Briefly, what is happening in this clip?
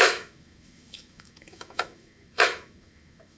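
Hard plastic clicks and knocks from a toy dog coin bank's plastic casing being handled.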